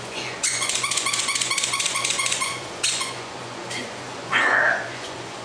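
Airedale terrier puppies playing with plush squeaky toys: a rapid run of high squeaks for about two seconds, a shorter squeak just after, then one louder puppy yelp falling in pitch about four seconds in.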